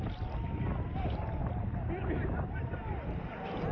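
Children in the sea screaming and crying as they are rescued, several wailing voices overlapping, over heavy wind rumble on the microphone and rough sea.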